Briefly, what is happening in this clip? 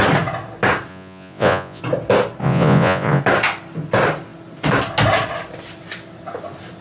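Dishes and cutlery clinking and knocking as they are handled.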